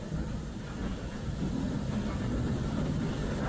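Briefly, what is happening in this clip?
Small steam tank locomotive hissing steam, with scattered metallic knocks.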